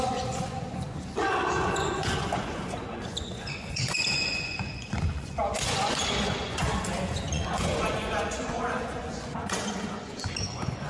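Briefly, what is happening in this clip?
Badminton doubles play on a wooden indoor court: rackets hitting the shuttlecock in sharp smacks, with short squeaks that fit sneakers on the floor.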